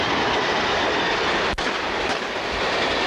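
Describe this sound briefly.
Double-deck V set electric interurban train passing at speed close by.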